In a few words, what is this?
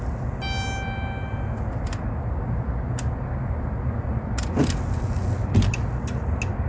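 car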